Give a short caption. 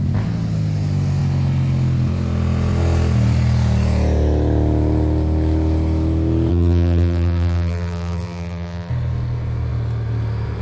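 Motorcycles passing one after another through a bend, their engines revving, with the pitch gliding down and rising again as they shift and go by.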